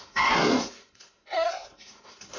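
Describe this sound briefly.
Dachshund barking harshly in excited volleys while playing with balloons.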